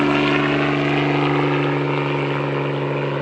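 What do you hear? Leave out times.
Helicopter taking off and flying away.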